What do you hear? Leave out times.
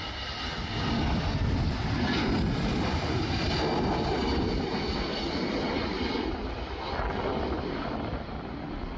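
Twin-engine Airbus A320-family jet airliner taking off.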